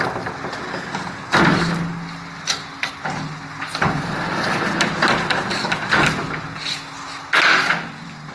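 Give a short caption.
Frameless accordion glazing of 10 mm tempered glass panels being slid and folded by hand along the top track: rollers running in the track, broken by a series of sharp knocks and clacks as the panels pivot and meet.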